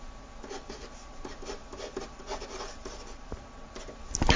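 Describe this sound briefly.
Felt-tip marker writing on paper, a faint run of short stroke scratches.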